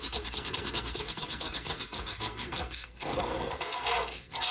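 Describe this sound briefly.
Scratch-off lottery ticket being scratched.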